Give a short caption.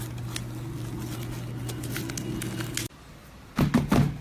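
Slime being squeezed and kneaded by hand, giving a string of sticky clicks and pops.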